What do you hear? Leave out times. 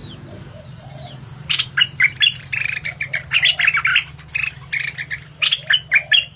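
Caged bulbul calling.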